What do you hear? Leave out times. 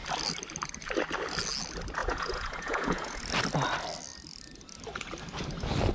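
Water splashing and sloshing beside a kayak as a hooked bass is fought to the boat and landed.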